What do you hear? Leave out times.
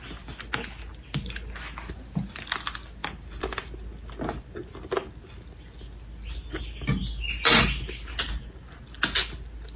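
A person chewing food (rice, fried egg and pork) with occasional crunches, broken by many short sharp clicks.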